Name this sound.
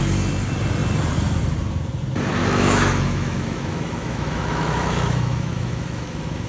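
motorcycle engine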